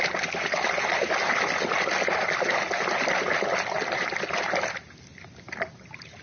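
Water splashing and sloshing in a plastic tub as a hand scrubs a muddy toy under the surface. The splashing stops about four and a half seconds in, leaving only a few faint drips and small knocks.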